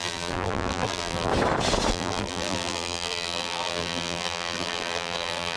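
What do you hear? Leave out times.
Intermodal freight train's container cars rolling past close by: a steady loud rumble of steel wheels on rail, with high wavering wheel squeal over it and scattered sharp clicks from wheels crossing rail joints.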